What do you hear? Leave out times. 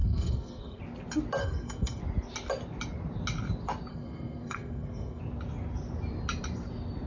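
Eating utensils clinking against ceramic bowls during a meal: a dozen or so separate sharp clinks at irregular intervals.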